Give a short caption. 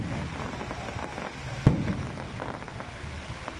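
Aerial fireworks.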